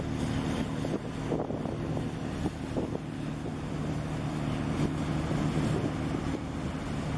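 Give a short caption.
Steady low drone of ship engines, mixed with wind buffeting the microphone.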